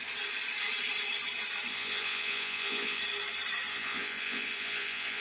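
Electric gear-reduction drive motor of a sawmill carriage whirring steadily as its sprocket drives the carriage along a number 40 roller chain.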